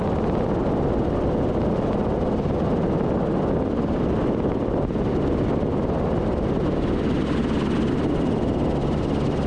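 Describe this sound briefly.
Rescue helicopter running steadily: a continuous rushing noise with a faint high whine.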